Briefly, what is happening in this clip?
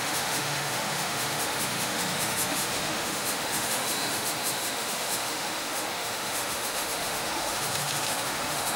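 A coloured pencil hatching on paper: a steady scratching of many quick strokes.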